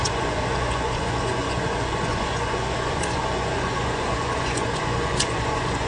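Steady machine hum, like a shop fan, with a few faint clicks from a screwdriver tip touching the aluminum valve bore of a 200-4R transmission front pump as its spring-loaded valve is eased out.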